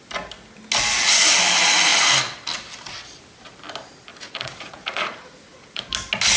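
Cordless drill driving screws into pre-drilled pocket holes, in two bursts: one of about a second and a half, and a second starting near the end.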